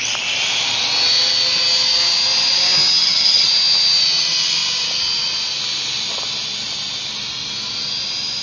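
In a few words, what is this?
drone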